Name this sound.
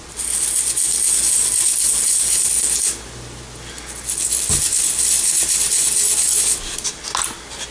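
scrubbing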